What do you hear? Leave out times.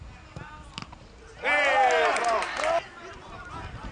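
Men's voices shouting and cheering as a penalty goal goes in.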